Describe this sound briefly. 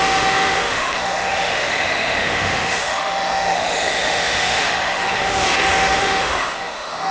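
Handheld hair dryer blowing, its air noise swelling and dipping as it is moved around a long beard, with a steady whine from the motor underneath.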